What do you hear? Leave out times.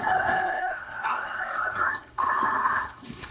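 Maltese puppies whining and howling.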